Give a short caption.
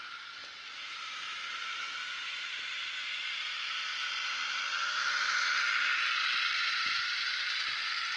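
Model CC 40101 locomotive running on its motor test around a track loop with container wagons: a steady mechanical whir of motor, gears and wheels on the rails.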